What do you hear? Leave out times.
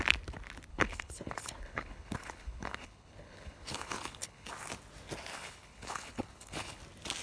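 Boots crunching on frost-covered grass and icy ground, step after step, while walking down a slope.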